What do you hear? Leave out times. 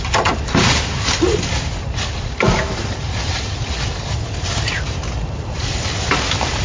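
Cut tree limbs and brush being dragged and tossed aside over a leaf-covered trail, with rustling and a few sharp knocks and cracks as the branches land.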